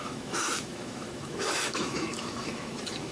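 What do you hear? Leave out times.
A person eating spicy instant noodles.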